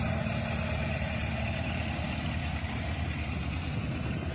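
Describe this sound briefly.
Twin-engine Tecnam P2006T taxiing, its two propeller engines running at low taxi power and growing gradually louder as it nears.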